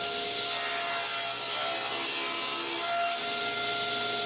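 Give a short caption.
Table saw running and cutting through plywood, a steady motor whine under the hiss of the blade in the wood.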